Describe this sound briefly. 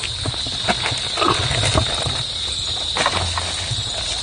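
Steady high-pitched insect drone.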